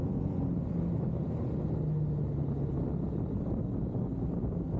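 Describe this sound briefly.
A motor vehicle's engine running steadily under a low rumble of wind on the microphone.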